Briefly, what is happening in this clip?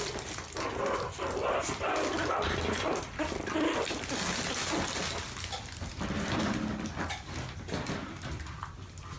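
Maltese puppies playing, with small yips and whimpers over the scuffle of paws and a fabric play tunnel.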